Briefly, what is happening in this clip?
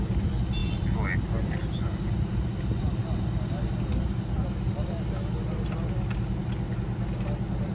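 Steady low drone of idling fire-apparatus diesel engines at an accident scene, with a few light clicks and knocks.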